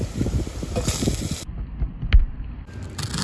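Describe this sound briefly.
Cooking sounds in quick succession.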